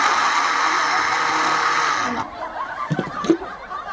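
Electric kitchen blender running steadily, then switched off a little over two seconds in; a few light knocks follow.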